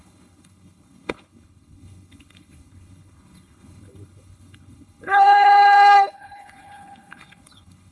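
A single sharp stamp of a shoe on asphalt, then about four seconds later a loud, level-pitched call lasting about a second, with a fainter steady tone trailing after it.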